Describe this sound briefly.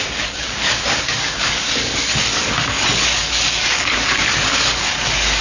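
Plastic-gloved hands rubbing and smearing paraffin oil over a wooden cutting board: a steady wet rubbing noise made of many small uneven strokes.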